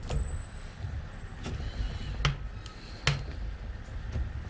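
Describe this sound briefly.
Irregular metallic clicks and clinks of a socket wrench being fitted and turned on a bicycle crank's bottom-bracket axle nut, over a low rumble.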